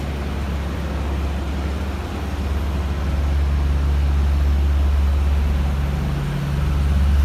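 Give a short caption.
Low, steady rumble of an idling airport apron bus, growing louder, with its engine hum coming in and out.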